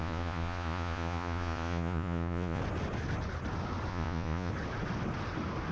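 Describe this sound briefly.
Racing go-kart engine running hard under load, heard onboard with heavy wind and rushing noise over the microphone.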